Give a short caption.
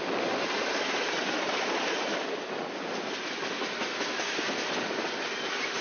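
CSX freight train's tank cars and covered hoppers rolling past close by at speed, their wheels clattering over the rail joints in a steady loud rumble.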